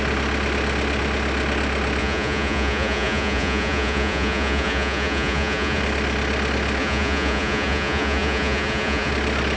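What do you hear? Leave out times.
Backhoe's diesel engine idling steadily.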